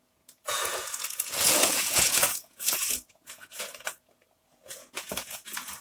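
A clear plastic bag crinkling and a cardboard box being handled, in rustling bursts through the first half, then only faint scattered rustles.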